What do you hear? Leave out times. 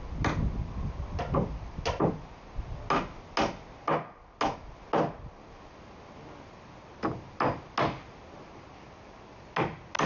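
Hammer driving nails into wooden roof battens.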